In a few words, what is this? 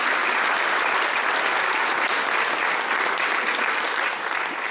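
applause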